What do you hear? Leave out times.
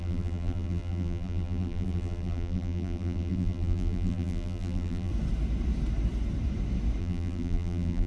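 Steady low rumble heard inside the cabin of a Boeing 737-800, beside its CFM56-7B engine, as the airliner rolls along the runway after landing.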